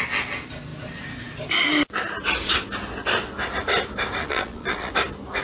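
A dog's short cry about one and a half seconds in. Then a Rottweiler panting in quick, soft breaths, about three a second.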